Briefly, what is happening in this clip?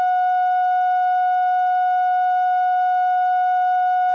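Steady line-up test tone recorded with the colour bars and slate at the head of a broadcast videotape.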